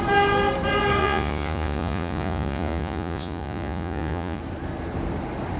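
Car horn tooting twice in quick succession, the second toot a little longer, a driver honking in support of a protest. Steady street traffic noise follows, with one short sharp hiss about three and a half seconds in.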